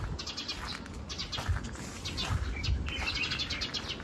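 Small birds chirping in quick high twittering runs, faint, with a few soft footfalls on a dirt path.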